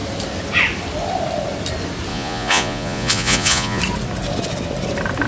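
A few light clinks and ticks of stainless-steel bowls and plates being handled while rice flour is tipped into the mixing bowl. One sharper clink comes a little before the halfway point, followed by several small ticks; otherwise it is quiet.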